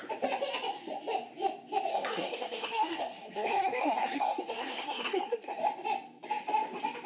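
Hearty, continuous laughter, with a short lull about six and a half seconds in.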